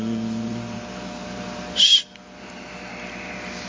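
A male voice's held, hummed closing note of a chanted Sanskrit mantra dies away over the first second, leaving a faint steady hum. About two seconds in comes one short, loud, high-pitched sound.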